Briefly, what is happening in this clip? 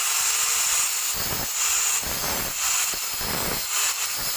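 Electric angle grinder with an abrasive disc grinding a steel exhaust tube.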